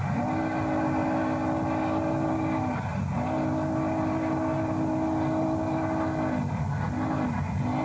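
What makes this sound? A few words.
steam locomotive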